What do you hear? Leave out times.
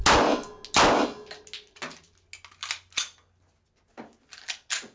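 Six handgun shots in two volleys of three.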